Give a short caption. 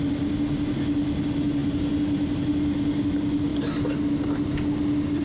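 Jet airliner cabin noise while taxiing on the ground: the engines run at idle with a steady low hum over a constant rumble.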